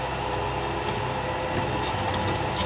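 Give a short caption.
Bobcat S160 skid steer's diesel engine running steadily, with its hopper broom sweeper brushing through loose gravel, which adds an irregular gritty crackle over the engine hum.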